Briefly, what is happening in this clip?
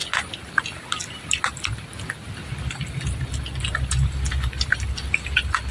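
Wild boar piglet chewing green leaves: faint, scattered crunches and clicks.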